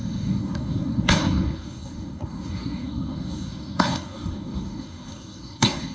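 Softball smacking into leather softball gloves: three sharp pops a couple of seconds apart, about a second in, at about four seconds and near the end.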